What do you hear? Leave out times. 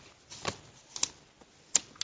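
Lined notebook paper pages rustling and crackling as they are turned by hand.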